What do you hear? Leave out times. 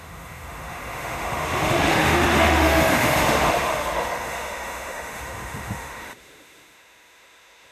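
CrossCountry Voyager diesel train passing close by on the seawall line.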